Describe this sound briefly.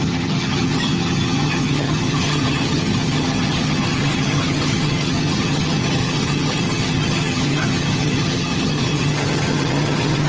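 Chevrolet Silverado's ProCharger-supercharged 5.3 L V8 running on a chassis dyno at a steady pace.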